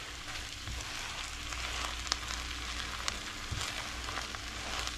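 Chicken, bacon and cheese filling sizzling in a hot nonstick skillet as it is stirred with a silicone spatula, with a few light clicks of the spatula against the pan.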